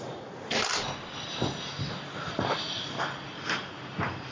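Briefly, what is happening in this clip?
Footsteps crunching on a dirt path, with light knocks and clicks of cricket kit, in an uneven walking rhythm.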